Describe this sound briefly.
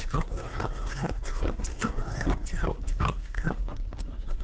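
Close-up crunching and chewing of crumbly reshaped ice, a dense, continuous run of crisp crunches with a powdery crumble.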